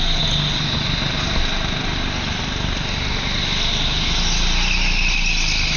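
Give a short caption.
Go-kart engine running at speed, heard from the driver's seat.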